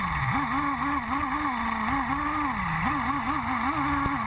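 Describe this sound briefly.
Thunder Tiger EB4S3 nitro buggy's OS V-Spec 3.5 cc two-stroke glow engine screaming at high revs, heard close up from on board. The pitch drops and climbs again over and over as the throttle is worked.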